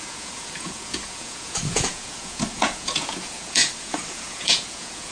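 Intel stock CPU cooler's plastic push-pin fasteners being pressed into the motherboard: four sharp clicks about a second apart in the second half, with softer handling noise before them.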